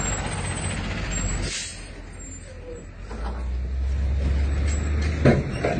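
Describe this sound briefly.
Box truck's engine running close by.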